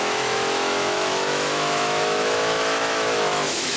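Centrifugal-supercharged 406 small-block Chevy V8 under full load on an engine dyno, its revs climbing steadily through a 4,000 to 6,500 RPM sweep. Near the end the engine note cuts off and a loud rush of air follows as the boost is vented through the valve.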